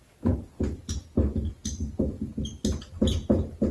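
Dry-erase marker writing on a whiteboard: a quick, irregular run of short scratchy strokes, a few of them with high squeaks, as a word is written out.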